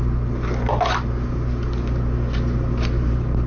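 Ladling chili from a slow cooker into plastic containers: a short scrape about half a second in and a few light knocks and clicks of the ladle and containers near the end.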